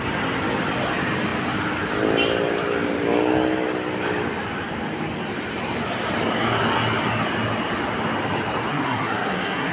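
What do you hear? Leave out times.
Steady traffic noise from nearby roads.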